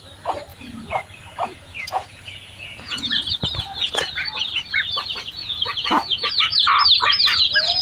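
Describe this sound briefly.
Chickens calling: soft clucks at an even pace.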